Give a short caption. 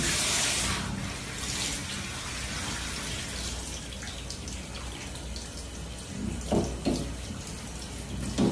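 Handheld shower head spraying water onto a dog's coat in a shower stall, a steady hiss of running water.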